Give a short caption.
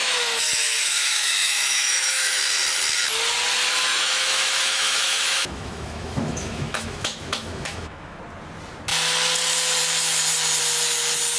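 Electric angle grinder with a thin cut-off disc cutting through thin sheet metal. The motor whine climbs as it spins up and sags while the disc bites into the plate.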